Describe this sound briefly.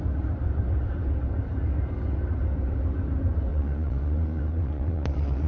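Steady low rumble of an Amtrak GE P42DC Genesis diesel locomotive leading a passenger train as it approaches slowly.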